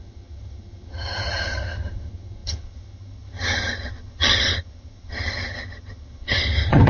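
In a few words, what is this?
door knock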